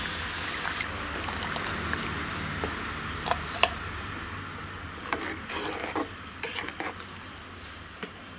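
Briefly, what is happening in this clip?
Steel ladle stirring ground coconut paste into cooked moong dal in an aluminium pressure cooker.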